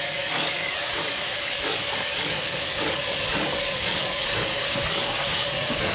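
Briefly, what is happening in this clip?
A steam whistle sounds briefly.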